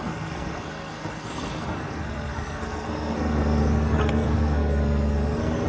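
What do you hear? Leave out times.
Snowmobile engine running while riding over the snow.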